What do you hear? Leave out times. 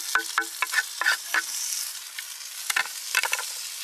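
Chopped tomatoes and green peppers sizzling in a pan over a wood fire.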